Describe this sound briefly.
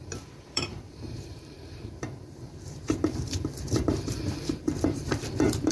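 Metal spoon clinking against a steel pot.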